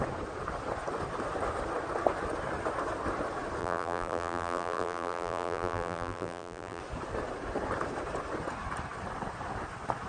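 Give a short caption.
Wind noise on the microphone and fat tyres rolling over loose sand and gravel as an e-bike rides downhill: a steady, noisy rumble with scattered small crackles.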